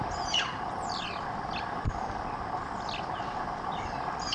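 Short, high animal chirps, each sliding quickly down in pitch, repeated irregularly over a faint steady hiss, with one sharp click near the middle.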